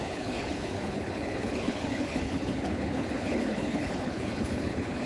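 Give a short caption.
Autorack freight cars rolling past close by: a steady rumble and clatter of steel wheels on the rails, with a thin wheel squeal now and then.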